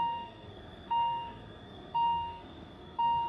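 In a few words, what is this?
level crossing bell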